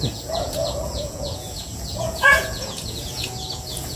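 A chicken clucks once, loudly, about two and a half seconds in, over a steady run of quick high chirps. There is a short thump at the very start.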